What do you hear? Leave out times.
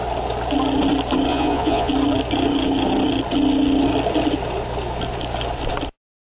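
Underwater sound of a scuba dive: rushing, gurgling bubbles over a steady low hum, with short humming tones coming and going.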